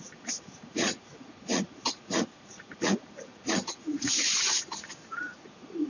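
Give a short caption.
Pen drawing quick strokes on paper: a string of faint, short scratches.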